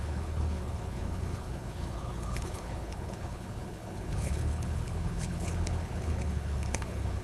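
Steady low rumble of running machinery, with a few faint clicks over it.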